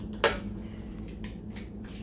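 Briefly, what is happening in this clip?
Small metal hardware, carabiners and anchor hooks, clicking and clinking as it is handled.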